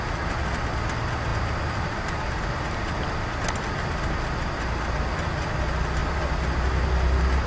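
Steady low background hum and hiss, with a few faint clicks, the clearest about three and a half seconds in.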